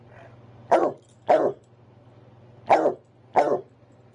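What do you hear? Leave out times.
Basset hound barking over and over, about twenty single barks in runs with short pauses between. This is excited barking at the prospect of his walk.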